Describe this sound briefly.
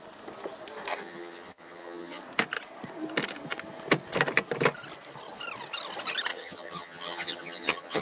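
Irregular clicks, knocks and rattles of a van's rear bench seat being worked loose and handled, its metal frame and brackets knocking against the floor.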